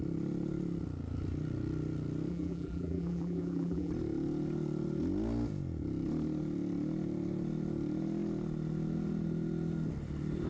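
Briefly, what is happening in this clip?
Kawasaki KLX dirt bike's single-cylinder engine running under load, revving up and down several times as the throttle is opened and closed.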